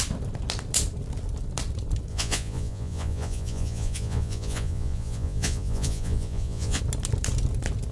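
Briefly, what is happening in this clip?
Fire burning in a fireplace, crackling and popping at irregular moments over a low steady rumble of flames.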